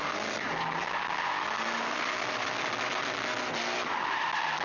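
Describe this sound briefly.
Car engine revving hard with tyres squealing and skidding as the car drifts through a corner, heard from inside the cabin; the engine pitch climbs and drops with throttle changes.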